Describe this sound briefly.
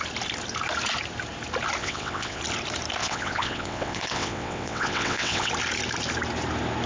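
Wet, irregular crackling and squelching from a plucked duck carcass being cut open with a knife and pulled apart by hand.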